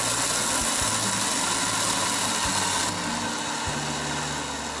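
Electric mixer grinder dry-grinding rice, millets and pulses into flour: a loud, steady whirring grind. The sound steps down a little about three seconds in and then runs on.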